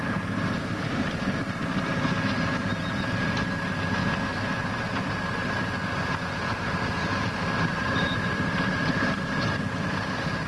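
Snowcat's engine and tracks running steadily as it drives through deep snow, heard from the cab: a low drone with a steady high whine over it.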